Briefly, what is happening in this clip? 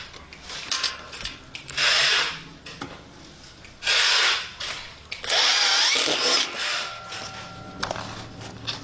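Cordless power drill driving wood screws through steel leg brackets into a plywood table top, in a series of short bursts with brief pauses between.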